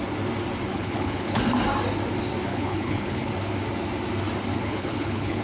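A metal spoon clinks and scrapes once against a frying pan of tomato sauce about one and a half seconds in, over a steady low hum.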